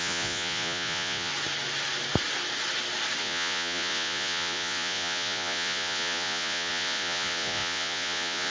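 Rotary hot-water extraction carpet cleaning tool running over carpet: a steady rush of vacuum suction mixed with the spinning head's electric motor. A single sharp click sounds about two seconds in.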